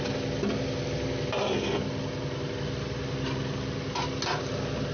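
Clinks and knocks of a steel bowl and spoon against an aluminium pressure cooker as chopped tomatoes are tipped into the vegetables, a few sharp strikes over a steady kitchen hum.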